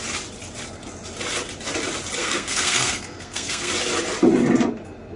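Irregular rustling and scraping of packaging being handled during a statue unboxing, with a short dull knock about four seconds in.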